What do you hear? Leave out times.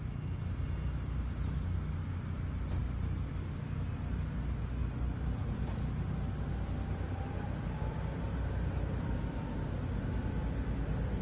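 Diesel engine of a TL1255 telehandler running steadily as it drives loaded with a small shipping container, a constant low drone.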